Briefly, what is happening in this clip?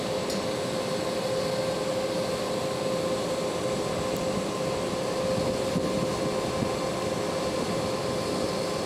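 Rooftop HVAC equipment running, a steady mechanical hum with a constant mid-pitched tone over fan and air noise, unchanging throughout.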